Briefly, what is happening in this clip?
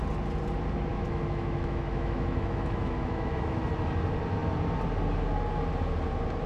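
Keio city bus heard from inside the cabin while in service. The engine and drivetrain run steadily.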